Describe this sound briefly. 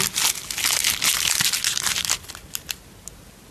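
Paper wrapper of a pack of Le Tigre E-4 firecrackers crinkling and rustling as it is handled, in several bursts.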